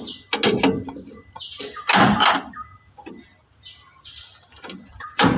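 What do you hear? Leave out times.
Irregular sharp metallic clicks and knocks, a dozen or so, as a Toyota Hilux parking brake cable and its fittings are handled and worked into place under the truck.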